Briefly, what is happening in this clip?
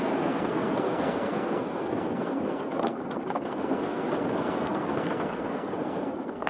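Mountain bike tyres rolling fast over a loose, rocky trail, a steady gritty rumble with wind on the microphone and a few sharp knocks from stones and the bike.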